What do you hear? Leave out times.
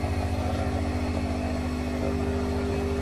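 Electric disc sander running steadily.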